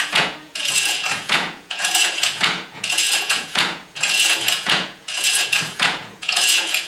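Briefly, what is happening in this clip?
Wooden handloom being worked.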